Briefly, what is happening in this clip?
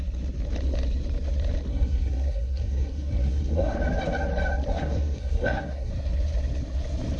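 Steady riding noise of a bike on a wet, muddy dirt track: a constant low rumble of wind buffeting the camera microphone under a noisy wash of tyres and mud.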